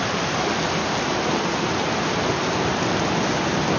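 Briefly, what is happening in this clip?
Steady rain falling on open water, an even, unbroken patter of drops.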